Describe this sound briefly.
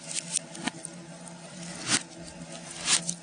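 Wood fire in a fireplace crackling and popping, played in reverse.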